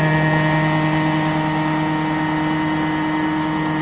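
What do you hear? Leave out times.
Petrol engine and rotors of a large-scale Vario Bell 212 radio-controlled helicopter, running steadily as the model lifts off the grass and hovers low.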